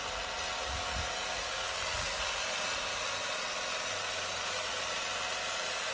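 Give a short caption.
Electric carving knife running steadily as its blades cut through a stack of cooked chicken.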